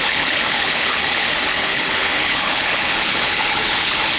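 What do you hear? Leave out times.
Band sawmill running steadily, its blade cutting lengthwise through a large teak beam: a constant hissing whir with a steady high tone over it.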